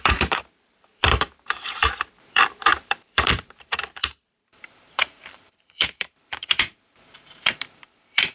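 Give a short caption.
Lego Technic plastic pieces being pressed and snapped together by hand.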